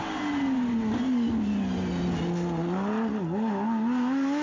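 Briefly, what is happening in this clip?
Rally car flat-six engine at full racing revs passing on a tarmac stage, its pitch climbing, stepping through gear changes, dropping under braking and rising again as it accelerates away.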